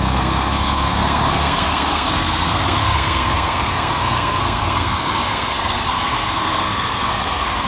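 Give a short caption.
Heavy rain and runoff water rushing along a flooded street, a loud steady rush.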